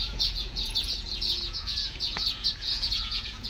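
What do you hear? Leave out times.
A flock of baya weavers chattering and chirping around their hanging nests in a coconut palm, a dense, rapid twittering with scattered single calls.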